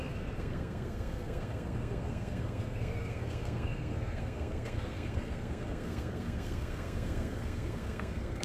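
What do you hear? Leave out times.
Steady outdoor crowd and traffic ambience: a constant low rumble of vehicles and people on the move.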